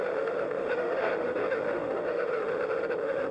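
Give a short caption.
Quad (ATV) engine running steadily while the quad is ridden along a dirt trail.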